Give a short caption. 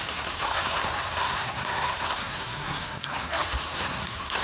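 Dry concrete mix pouring out of an 80 lb bag into a post hole.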